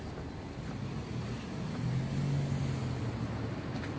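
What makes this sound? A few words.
footsteps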